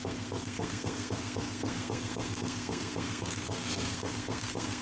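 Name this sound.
ticking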